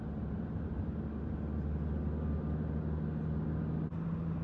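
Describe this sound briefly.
Steady engine and road drone heard from inside a moving vehicle's cabin.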